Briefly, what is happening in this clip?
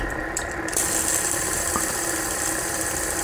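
A clear plastic Batman LED fidget spinner spinning on its centre bearing.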